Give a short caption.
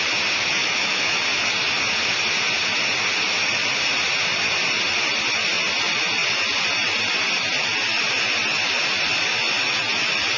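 Engine and wind noise inside the cockpit of a Sonerai I single-seat light aircraft in flight, a steady loud drone with a high steady whine.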